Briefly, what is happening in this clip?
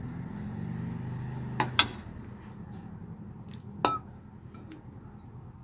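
Metal spatula clinking against a pan of thick curry while it is stirred: a quick double clink.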